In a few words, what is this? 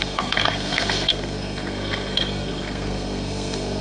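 plastic bag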